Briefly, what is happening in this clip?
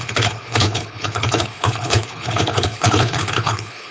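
Rapid, irregular clicking and scraping of a rake pick worked in and out of a six-pin Mila euro cylinder lock, raking the pins along the bottom of the keyway.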